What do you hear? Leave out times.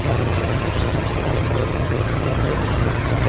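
A boat's engine running with a steady low hum, over a wash of running water.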